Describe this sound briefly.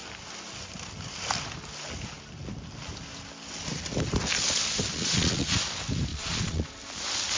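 Cloth rubbing and knocking against a phone's microphone as it is carried covered by a shirt, with wind noise.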